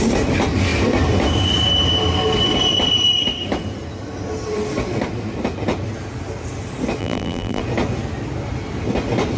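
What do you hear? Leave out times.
Odakyu Line commuter train running through a level crossing.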